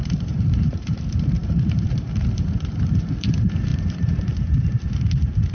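A burning brush pile of dry tree limbs crackling and popping with irregular sharp snaps, over a steady low rumble.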